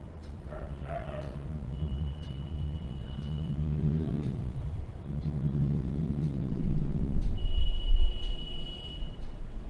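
A low rumble that builds over several seconds and peaks in a few heavy thumps about eight seconds in. Over it come faint taps and two thin high squeaks, fitting a marker drawing on a whiteboard.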